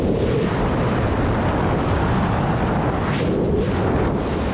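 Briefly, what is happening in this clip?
Freefall wind buffeting the camera's microphone during a skydive: a loud, steady rush of air with a wavering tone running through it.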